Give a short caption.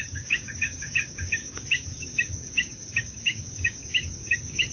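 Insects calling.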